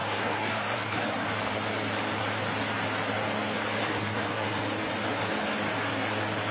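Twin-engine turboprop plane's engines and propellers running as it taxis: a loud, steady hiss over a low hum.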